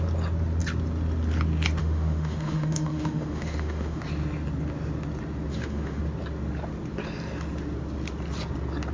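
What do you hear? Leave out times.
A person chewing and biting lemon and lime wedges, rind and all, close to the microphone.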